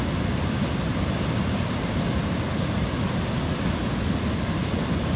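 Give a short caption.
Steady rush of a swollen, muddy river pouring over a low stepped weir, even and unbroken, with most of its weight deep and low.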